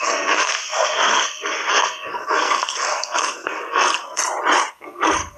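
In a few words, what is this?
ice chewing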